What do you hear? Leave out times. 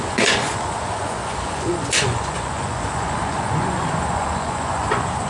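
A toaster oven being smashed: a few separate hard knocks.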